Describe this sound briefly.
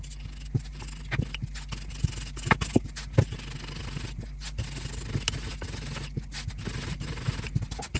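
Wooden rolling pin rolling dough out flat on a silicone baking mat, with rubbing, scraping and many small clicks and knocks from the pin and hands.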